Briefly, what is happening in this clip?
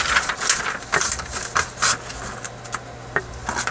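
Sheets of paper rustling and being handled, with scattered light clicks and taps at irregular moments, over a faint steady hum.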